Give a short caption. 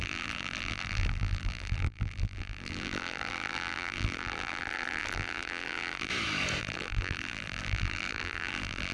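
Motocross dirt bike engine revving hard under load. Its pitch climbs and drops again and again as the rider accelerates, shifts and backs off around the track, over a constant low rumble.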